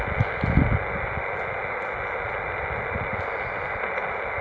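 Xiegu X108G HF transceiver's speaker giving a steady hiss of band noise while being tuned across the 17 m band, with no station audible in it. Wind rumbles on the microphone underneath.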